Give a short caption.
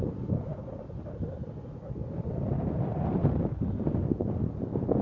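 Wind buffeting the microphone in uneven gusts.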